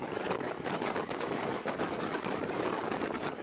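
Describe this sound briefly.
Train running at speed, heard from an open window: a steady, loud rush of wheels on rails and passing air, thick with rapid rattling clicks, with wind buffeting the microphone.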